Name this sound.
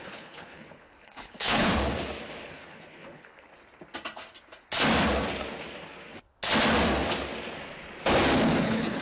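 machine gun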